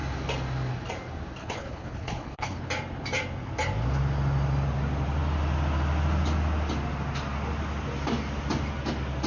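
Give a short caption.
Diesel engines of heavy construction machinery running, the engine note rising and falling in steps, with repeated sharp metallic clanks and knocks.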